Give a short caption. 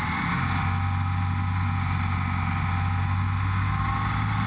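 Rotax 912 flat-four engine and propeller of a Rans S7S light plane running steadily in flight, a loud, even drone.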